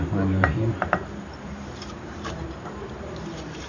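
Sugared grapefruit pulp being scraped with a spatula from a stainless steel bowl into a glass jar: soft wet plops and a few light clicks of spatula against bowl and glass, over a faint steady high whine.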